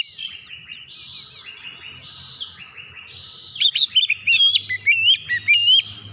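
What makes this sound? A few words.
magpie-robin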